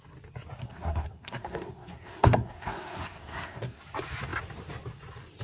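Plastic knocks and rattles from a car glovebox being handled and lifted to unclip it, with one sharp knock about two seconds in.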